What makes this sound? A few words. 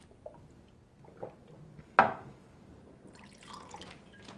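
pouring liquid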